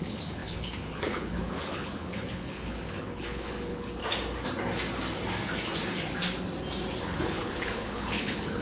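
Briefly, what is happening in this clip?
Shower water running from an overhead rain shower head and splashing over a person's head and body.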